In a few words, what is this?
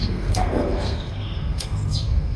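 scissors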